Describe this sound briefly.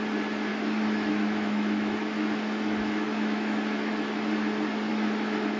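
Countertop blender running steadily, blending soaked oats and ripe bananas into a thick, smoothie-like mix.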